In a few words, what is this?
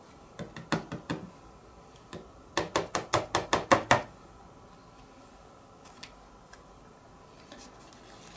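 card tapping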